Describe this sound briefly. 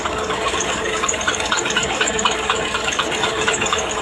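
Engine-driven sugarcane crusher (velna) running as cane stalks are fed between its ribbed metal rollers. The engine runs steadily, with a rapid, even clatter from the gears and rollers.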